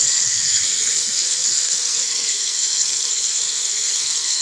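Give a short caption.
Handheld electric core drill with a water-fed core bit boring into a rooftop slab: the motor runs at a steady high-pitched whine under load.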